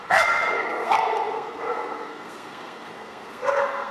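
Small dogs barking while playing together: a loud bark about a quarter second in, another at about one second, and a third near the end.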